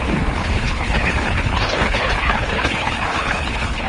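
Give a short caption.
Mountain bike riding over a dirt and gravel trail covered in dry leaves: tyres rolling and crunching, with occasional knocks from the bike over rough ground, under steady wind buffeting on the microphone.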